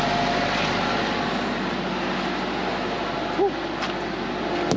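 A tire hammer strikes a truck trailer tire twice near the end, giving sharp knocks that serve as a check of the tire's inflation by sound. Under them a truck runs steadily.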